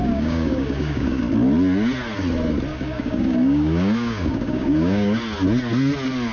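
Motorcycle engine revving up and falling back again and again, the throttle opened and shut in short bursts about once a second.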